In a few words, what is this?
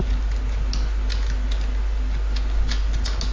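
computer keyboard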